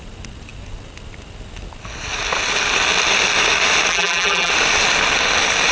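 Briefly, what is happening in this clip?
Ham slices sizzling in a frying pan.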